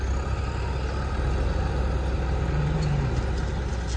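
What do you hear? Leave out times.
Diesel engines of a JCB backhoe loader and a tractor running steadily while soil is dug, a continuous low rumble.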